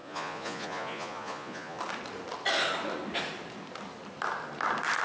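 Theatre audience with scattered claps and murmuring as performers come on stage, swelling into full applause right at the end.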